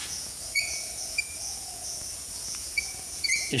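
Chalk writing on a blackboard: a few short, high squeaks, scattered about half a second to a second and a half apart, over a steady high hiss.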